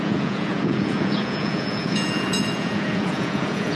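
Steady outdoor rumble with a constant low hum underneath. A few short high chirps and a brief high whistle-like tone come about two seconds in.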